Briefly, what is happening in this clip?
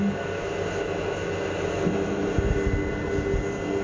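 CNC-converted Sieg X2 mini mill running its program.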